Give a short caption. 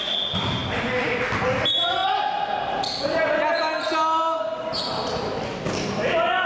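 A basketball bouncing on a gym floor during play, with players' voices calling out and echoing in a large indoor sports hall.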